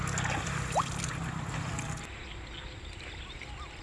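Water sloshing around a man wading chest-deep, over a low rumble of wind on the microphone. About two seconds in, the sound drops to a quieter open-air background with a few faint short bird chirps.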